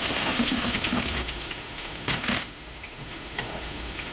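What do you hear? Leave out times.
Battered chicken pieces sizzling as they deep-fry in hot oil in a metal wok, with a few clinks and scrapes of a slotted spoon against the pan.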